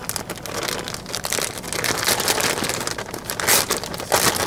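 Clear plastic packaging bag crinkling and rustling as it is handled and pulled open, in irregular crackles, the loudest a little after two seconds and again near the end.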